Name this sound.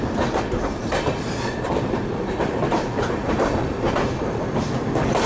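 train wheels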